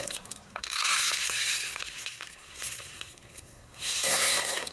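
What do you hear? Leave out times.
Dry granules poured from a glass jar, measured in its screw lid and tipped into a metal mess tin.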